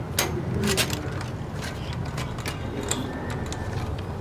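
Light, irregular clicks and ticks of a small plastic-and-metal tripod ball head being screwed by hand onto the tripod's threaded stud, over a low steady hum.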